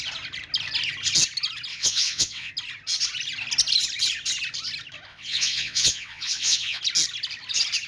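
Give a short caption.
A flock of caged budgerigars chattering and warbling without pause: dense, rapid high chirps and squawks over a faint low hum.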